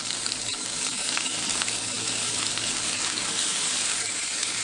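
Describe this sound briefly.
Striped bass fillets searing skin-down in hot oil in a nonstick pan: steady sizzling that starts a moment in.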